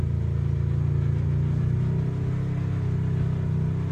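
Side-by-side UTV engine running at low speed, a steady drone that picks up slightly in pitch about halfway through.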